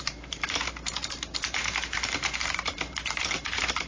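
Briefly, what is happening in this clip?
Typing on an Ajazz AK33 mechanical keyboard with clicky blue switches.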